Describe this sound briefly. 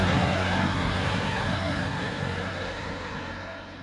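Branson 3520H compact tractor's diesel engine starting.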